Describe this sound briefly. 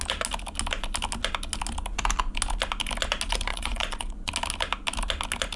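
Fast, continuous typing on a Think 6.5 mechanical keyboard fitted with Zilents V2 silent tactile switches on 78 g springs and GMK Handarbeit+ keycaps.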